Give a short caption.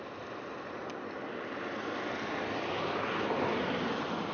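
An aircraft passing overhead.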